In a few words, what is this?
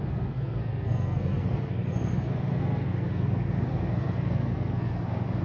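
bus engine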